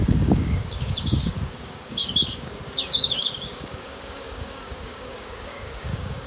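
Honeybees buzzing around an open hive as its frames are worked, a faint steady hum, with a low rumble of handling in the first second or so.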